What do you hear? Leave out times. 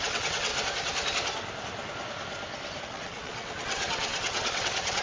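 Fairground crowd chatter under a rapid, even mechanical rattle from the tower ride's machinery.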